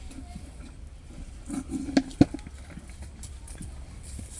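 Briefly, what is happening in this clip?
A calf licking and slurping at a steel bowl, with small scratchy, pattering sounds throughout.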